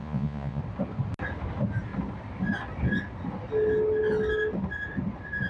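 Passenger train running, with the rhythmic clatter of wheels on rail joints over steady running noise. A single steady tone sounds for about a second around three and a half seconds in, and the sound briefly cuts out about a second in.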